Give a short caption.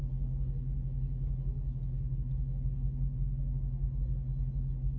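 Car engine idling steadily while the car stands still, a constant low hum heard from inside the cabin.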